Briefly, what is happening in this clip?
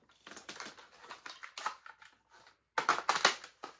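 Plastic toy M16-style rifle being handled and reloaded: irregular clusters of clicks and rattles from its magazine and action, with short pauses between them.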